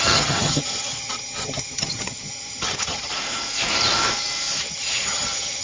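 Bandsaw running and cutting a slit up the center of a wooden chair back splat: a steady motor-and-blade hum, with the noise of the blade in the wood swelling and easing as the board is fed.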